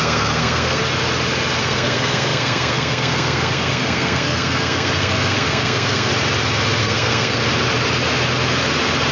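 International Harvester Limited Pro Stock pulling tractor's turbocharged diesel engine idling steadily while hooked to the sled before its pull.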